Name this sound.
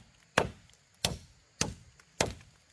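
wood chopping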